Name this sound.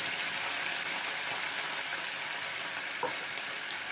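frying pan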